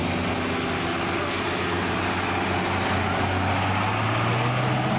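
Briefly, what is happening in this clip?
Super stock diesel 4x4 pulling truck running flat out under load as it drags the sled.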